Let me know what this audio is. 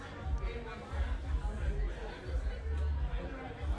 May 5 2022 110843 PM audio behind a bar
Audio behind a bar in Arcata California